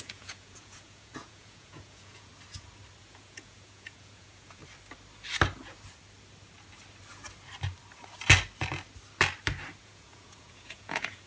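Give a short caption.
Pages of a CD album's photobook being turned and handled by hand: soft paper rustles and slides.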